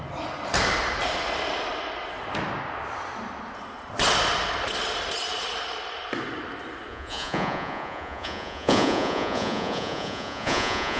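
Loaded Olympic barbells with bumper plates dropped after lifts: several heavy thuds a second or two apart, each followed by ringing and echo in a large hall.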